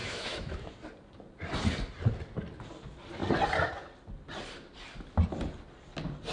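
Adult cane corso and cane corso puppy play-fighting: scuffling of paws and bodies with several thumps, the sharpest about two and five seconds in, between short noisy bursts.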